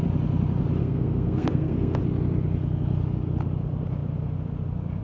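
Motorcycle engine idling with a steady low hum that fades slowly toward the end, with a few sharp clicks in the middle.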